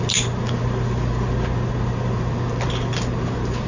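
A single sharp click about a third of a second in, then a few faint clicks and taps near the end, from small makeup items being handled, over a steady low hum.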